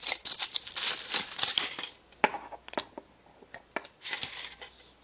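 Foil wrapper of a Kinder Surprise chocolate egg crinkling and tearing as it is peeled off, then a few sharp snaps and clicks as the chocolate shell is broken apart and the plastic toy capsule inside is handled.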